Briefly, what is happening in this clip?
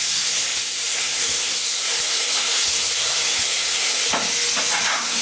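Freshly set hot steel buggy tire hissing and sizzling as it is cooled with water, the steam hiss steady.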